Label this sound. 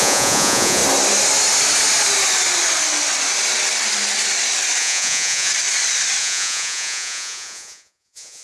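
hammer drill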